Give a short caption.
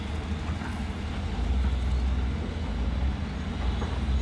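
Heavy diesel excavator engines running steadily under load with a deep drone, with a couple of sharp metallic knocks from the digging.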